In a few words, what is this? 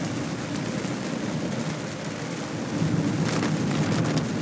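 rain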